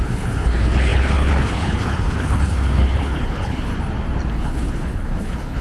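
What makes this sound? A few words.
traffic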